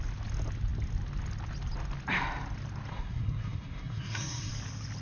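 Steady low rumble of wind and choppy lake water around a kayak, with one short, brief rush of sound about two seconds in.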